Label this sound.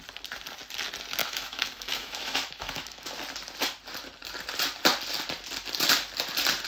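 packaging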